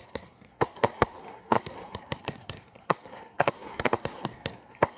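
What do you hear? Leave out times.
A 25-shot, 200-gram consumer fireworks cake (Raccoon Fireworks Strobing Willow) firing in rapid succession.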